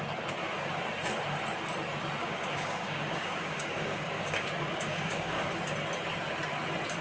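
A steady background hum and hiss runs throughout. Faint scattered clicks and squelches come from a hand mixing raw chicken into a curd-and-spice marinade in a steel bowl.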